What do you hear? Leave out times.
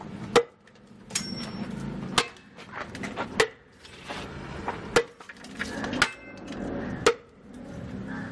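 Heavy custom bush sword, a 22-inch, 1.4 kg cutlass- and falcata-style steel blade, chopping into a log.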